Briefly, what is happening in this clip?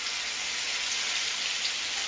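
Flour-dredged hake fillets sizzling in hot oil in a frying pan as they are seared.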